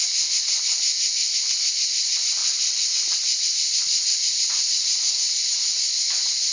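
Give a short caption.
Steady, high-pitched insect chorus with a fast, even pulse. A few faint soft knocks sound under it.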